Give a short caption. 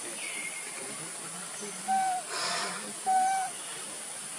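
Baby macaque giving three short, clear coo calls of even pitch.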